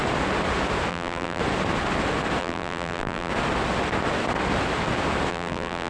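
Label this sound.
film noise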